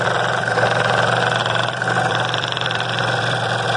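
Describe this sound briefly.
Scroll saw running steadily, its fine blade cutting a bowl ring out of a poplar blank, with a constant motor hum under the sound of the cut.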